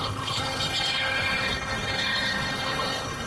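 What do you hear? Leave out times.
Rhino R-1325 CNC router spindle running with a steady high whine while its small bit carves a wooden cylinder turning on the rotary axis.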